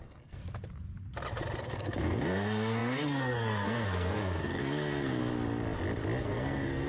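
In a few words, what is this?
dirt bike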